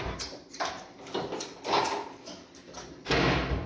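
Close-up mouth sounds of eating fufu by hand: chewing and lip smacking in short bursts, then one loud thud about three seconds in.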